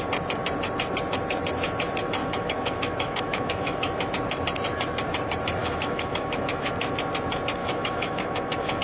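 Train engine running steadily, heard inside the driver's cab as the train draws slowly into a station, with a fast regular ticking of about five ticks a second. A hiss of air cuts in right at the end.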